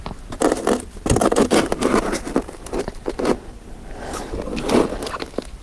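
Crunching and crackling of cold, dry snow in a few irregular bursts, mostly in the first half.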